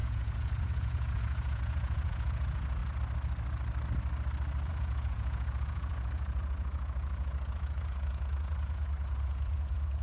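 Cessna 172's piston engine and propeller running as the light aircraft rolls along the runway: a steady, pulsing drone with a rushing hiss above it.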